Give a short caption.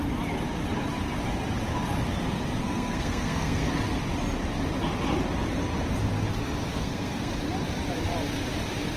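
Steady street ambience: passing car traffic with the chatter of people walking by.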